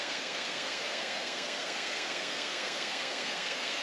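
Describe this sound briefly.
Rain-swollen river rushing and churning over a sand beach, a steady loud rush of fast, turbulent floodwater.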